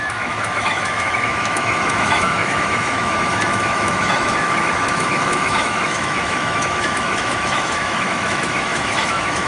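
Automatic wire cutting and stripping machine running, with a steady whine and a quick series of sharp ticks as its rollers feed the cable and its blades cut and strip it into short lengths.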